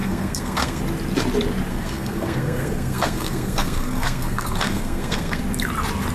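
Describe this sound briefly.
Close-miked eating of pan-fried noodles and stir-fried vegetables: chewing and crunching bites with many short, sharp mouth clicks, over a steady low hum.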